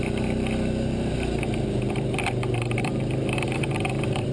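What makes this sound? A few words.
ATV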